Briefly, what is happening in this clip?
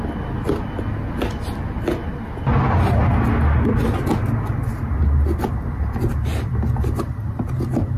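Hand tool working the welt stitching of a leather boot.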